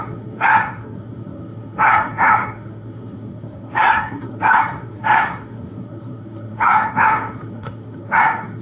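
A dog barking over and over: about ten barks in groups of one to three, each group a second or so apart.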